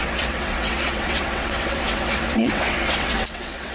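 Light rustling and scraping of thin cardboard pieces being handled and pushed together, a string of small soft clicks over a faint steady hum.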